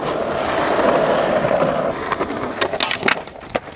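A skateboard lands from a jump with a sharp clack, then its wheels roll on rough asphalt for about two seconds. A few loud clacks and knocks come near the end as the skater slams and the board hits the ground.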